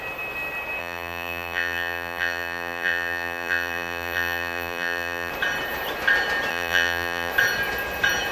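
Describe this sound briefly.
MBTA Commuter Rail push-pull train approaching, its rumble growing steadily louder.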